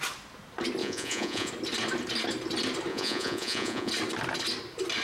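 Engine oil trickling and dripping from the sump drain hole into a metal drain pan, with scraping and clattering of the metal pan from about half a second in, as the last of the oil drains out.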